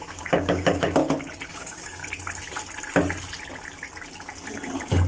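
Thick mutton curry bubbling in an aluminium pot on a gas burner, with a wooden spoon stirring and knocking against the pot for under a second about half a second in, and two single knocks later.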